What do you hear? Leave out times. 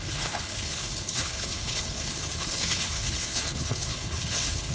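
A low, steady hum and hiss.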